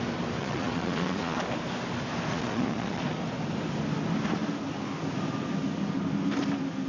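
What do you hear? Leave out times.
Boat motors running and shifting pitch as the throttle changes, over the steady rush of waves and rough water.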